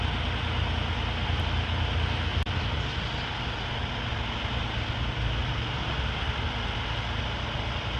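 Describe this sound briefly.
Steady low rumble of the crane truck's diesel engine running to power the hydraulic crane, under an even outdoor hiss.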